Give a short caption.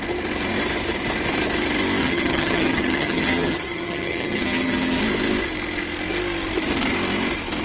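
1986 Kawasaki KDX200's two-stroke single-cylinder engine running under load as the dirt bike is ridden.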